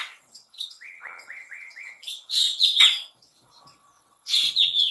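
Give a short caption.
Small birds chirping and calling in repeated phrases: quick chirps sliding down in pitch and short buzzy trills, with brief pauses between bursts.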